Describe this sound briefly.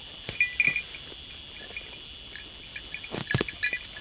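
Crickets trilling steadily in the background.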